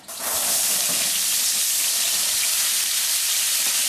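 Chopped onion hitting a large steel tray of hot oil and sizzling: a loud, steady hiss that starts suddenly about half a second in.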